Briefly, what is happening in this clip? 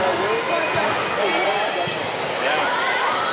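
Busy indoor volleyball gym: many voices chattering and calling out, volleyballs bouncing and being hit, and short high squeaks, all blended into one continuous echoing din.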